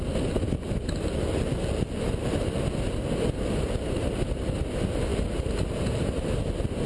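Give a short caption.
Aerotow tug's engine revving up in pitch as power comes on for the take-off.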